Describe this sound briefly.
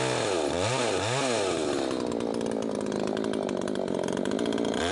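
Two-stroke chainsaw with a freshly sharpened chain cutting logs. The engine holds high and steady under load through each cut, and its revs dip and climb back between cuts.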